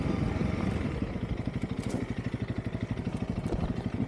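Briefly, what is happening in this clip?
Honda CRF300L dirt bike's single-cylinder four-stroke engine running, its speed rising and falling.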